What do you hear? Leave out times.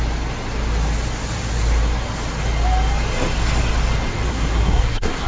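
Seibu 8500 series 'Leo Liner' rubber-tyred guideway train running along its concrete track, heard from inside the cab: a steady low rumble and running noise, with a few faint short tones sliding in pitch.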